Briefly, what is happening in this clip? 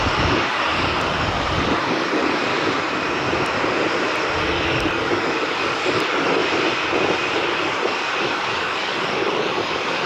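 Airbus A320's jet engines running at taxi power as it rolls onto the runway.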